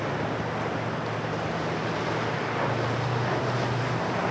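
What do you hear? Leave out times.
Outboard engines of center-console boats running at speed, a steady hum over the splash of the hull through choppy water and wind on the microphone.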